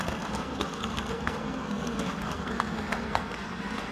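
DTM race cars' 4.0-litre V8 engines running past on a wet circuit, a steady engine drone under a constant hiss.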